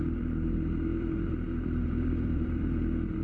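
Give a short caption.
Stage 1 Predator 212 single-cylinder four-stroke engine on a Mudskipper Twister mud motor, running loud and steady as it drives the boat along, with only slight wavers in speed.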